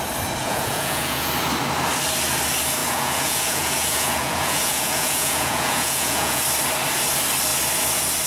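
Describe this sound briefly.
An engine running steadily.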